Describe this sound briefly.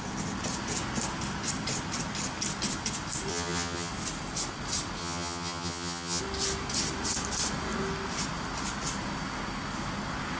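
Paintbrush strokes on bare wood.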